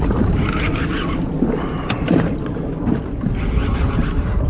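Steady low rumble aboard a boat at sea, with scattered light knocks and clicks and a louder knock a little over two seconds in.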